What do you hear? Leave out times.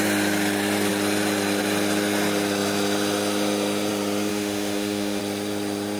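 Engine of a Lesco commercial walk-behind lawn mower running at a steady speed as the radio-controlled mower drives across the lawn.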